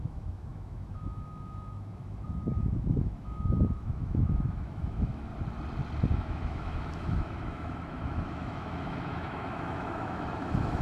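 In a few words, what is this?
car engine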